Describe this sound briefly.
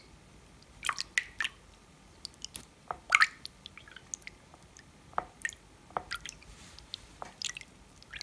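Feet shifting in a basin of foot-bath water: irregular small splashes and drips, a few at a time with short quiet gaps.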